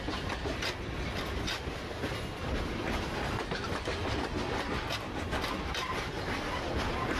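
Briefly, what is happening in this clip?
Freight train cars rolling past: steel wheels clicking over rail joints and a steady rumble.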